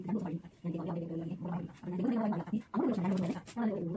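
A woman talking steadily in a small room, with only brief pauses between phrases.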